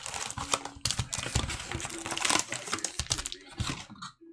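Wrapped trading-card packs crinkling and rustling as they are pulled out of a cardboard retail box and stacked, with irregular crackles and light taps of cardboard throughout.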